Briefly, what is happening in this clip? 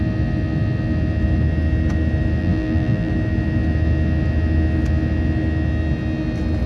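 Airliner cabin noise during the climb after takeoff: the jet engines' steady low rumble with a constant whine of several steady tones over it.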